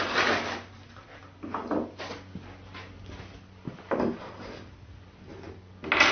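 Plywood bulkhead pieces handled and shifted by hand on a workbench: a few short wooden knocks and scrapes, the loudest about half a second in and near the end.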